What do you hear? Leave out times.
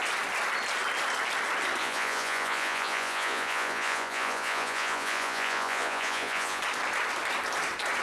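An audience of about seventy people applauding steadily.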